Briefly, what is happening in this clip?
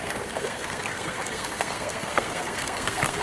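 Water trickling steadily in an open hole in the ice at a beaver dam.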